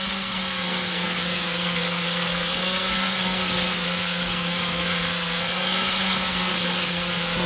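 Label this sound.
angle grinder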